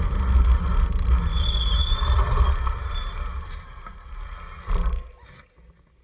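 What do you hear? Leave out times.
Loud, steady rumble of a dog scooter rolling fast over a gravel road, with wind buffeting the microphone.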